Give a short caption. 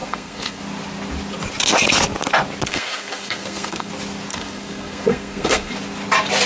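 Cardboard wheel covers being handled and pulled off mountain bike wheels: scattered rustling, scraping and sharp knocks and taps, over a low steady hum.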